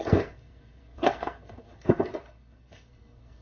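Glass spice jars knocking and clinking as they are handled: three sharp knocks in the first two and a half seconds, the first the loudest, then quiet.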